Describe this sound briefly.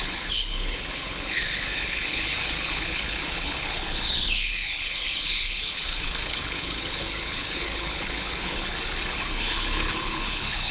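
Go-kart engine running hard, its pitch rising and falling as the kart brakes and accelerates through corners, with tyres squealing at times.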